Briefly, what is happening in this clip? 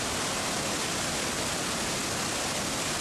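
Victoria Falls, the Zambezi River plunging over the cliff edge in full flood: a loud, steady, unbroken rush of falling water.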